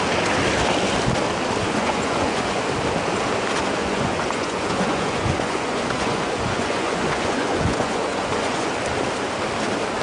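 Steady rush of flowing river water from the Vilnia river.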